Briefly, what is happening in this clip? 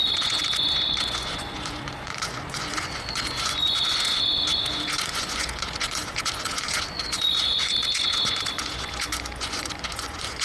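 Recorded birdsong played over a station loudspeaker.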